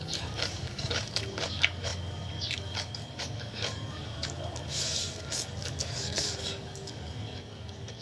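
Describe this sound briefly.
A person eating Indomie instant noodles up close: chewing with wet mouth clicks, and short slurps as chopstick-loads of noodles go in.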